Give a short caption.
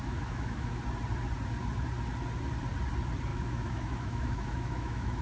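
Steady low rumble of a car's engine and running noise heard from inside the cabin, with a faint steady high whine above it.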